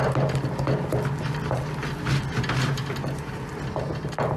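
Wooden spoon stirring a wet cornstarch slime mixture in a bowl, with irregular small clicks and scrapes of the spoon against the bowl. A steady low hum runs underneath.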